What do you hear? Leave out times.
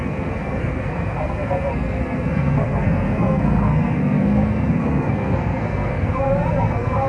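Cabin noise inside a moving passenger van: a steady engine and road rumble, with faint indistinct voices under it.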